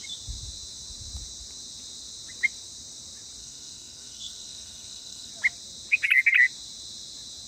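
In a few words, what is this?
bulbul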